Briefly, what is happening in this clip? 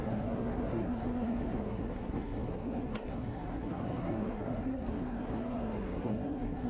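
Sea-Doo personal watercraft engine running steadily under way, with wind and water rush on the microphone.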